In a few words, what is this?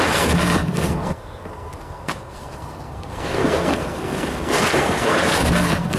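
canvas cover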